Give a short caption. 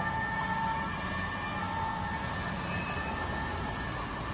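Fire engine's two-tone siren alternating between a high and a low note, fading steadily as the truck drives away, over a steady rumble of road traffic.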